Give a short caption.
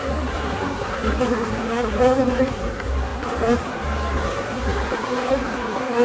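A colony of honeybees buzzing steadily around an opened hive as brood frames are lifted out, with a low rumble underneath.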